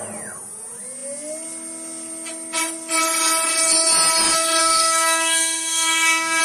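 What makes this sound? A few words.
CNC router spindle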